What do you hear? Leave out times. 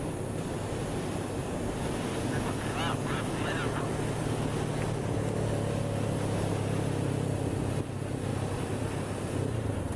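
Honda CB500X's parallel-twin engine running steadily under way, heard from on board with wind noise on the microphone.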